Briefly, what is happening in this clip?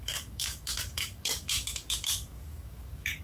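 Pressed eyeshadow being scraped and broken out of a clear plastic palette pan with a pointed stick.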